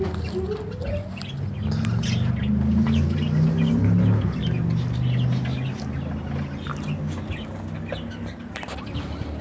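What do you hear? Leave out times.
Sulcata tortoise chewing sow thistle, a run of small crisp crunches and tearing clicks from the tough leaves.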